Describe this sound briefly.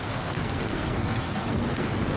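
Steady rain falling, an even hiss, with a few brief low rumbles rising under it.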